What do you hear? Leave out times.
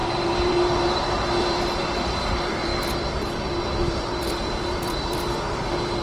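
Air Force One, a VC-25A Boeing 747, taxiing on its four turbofan engines at low power: a steady jet whine over a constant hum.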